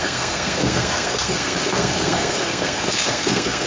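Pork belly (liempo) sizzling steadily on an electric tabletop grill, with a few faint clicks about three seconds in.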